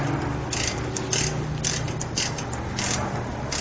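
Ratchet wrench turning a brake caliper bolt, its pawl clicking in short, uneven runs about two a second.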